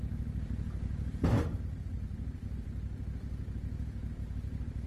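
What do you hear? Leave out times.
CF Moto 850XC ATV's V-twin engine running under way, revving up and down with the throttle.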